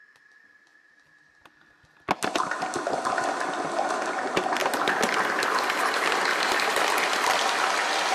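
Clear plastic bottle crinkled and squeezed by hand, fed through a multi-tap delay so the crackles pile into a dense, sustained wash. It starts suddenly about two seconds in.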